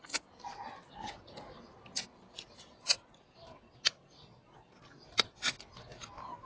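Eating sounds: chewing with irregular sharp, wet mouth and lip-smacking clicks, about half a dozen loud ones spread unevenly, the loudest a pair about five and a half seconds in.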